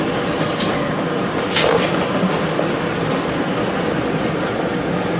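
Steady kitchen background hum, with one light knock about two seconds in and a couple of faint clicks.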